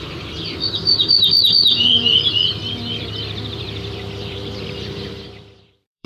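Songbird singing: a quick run of high repeated chirping notes, loudest about a half to one and a half seconds in, then softer calls over faint outdoor ambience. The sound fades out about five and a half seconds in and returns faintly after a short gap.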